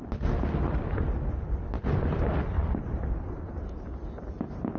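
A barrage of large aerial fireworks shells bursting: continuous deep booming with sharp bangs over it, several close together near the end.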